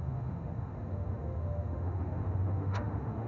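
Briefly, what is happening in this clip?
Wind buffeting the phone's microphone: an uneven low rumble that swells and eases in gusts.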